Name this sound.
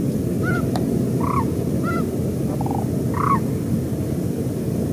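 crane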